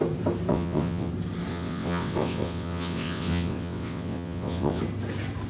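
Soft scraping and light taps of a spatula pressing a pasta-and-egg mixture into a nonstick frying pan, over a steady low hum.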